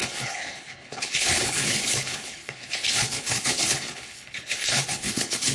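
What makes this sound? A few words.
knife cutting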